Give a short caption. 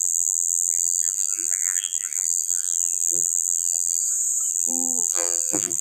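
Steady high-pitched insect chorus in tropical forest.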